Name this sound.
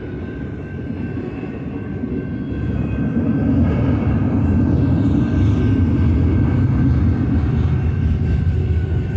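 freight train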